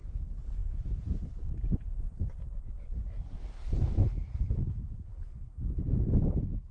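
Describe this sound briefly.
Wind buffeting the microphone in irregular gusts, with rustling and small knocks as a young German shepherd puppy moves about on a raised mesh dog cot.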